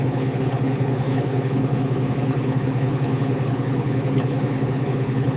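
Steady low hum of a running kitchen appliance's fan or motor.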